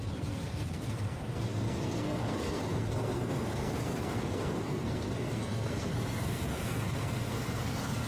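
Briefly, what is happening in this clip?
Keio Line electric train passing close by at low speed.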